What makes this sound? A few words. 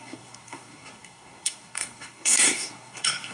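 spoon on plate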